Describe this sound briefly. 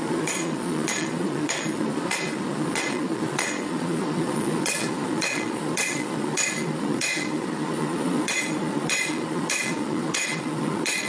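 A hand hammer striking a red-hot 1095 carbon steel bar on a steel anvil, forging a knife blade.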